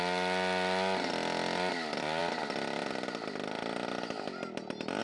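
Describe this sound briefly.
Vintage two-stroke chainsaw cutting through a log at high revs, its pitch wavering slightly as it works under load.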